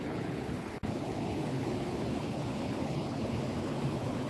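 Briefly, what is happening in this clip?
Steady rush of water from a fast river's rapids, an even wash of noise with no pitch or rhythm.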